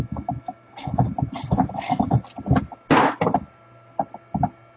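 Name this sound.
hand tools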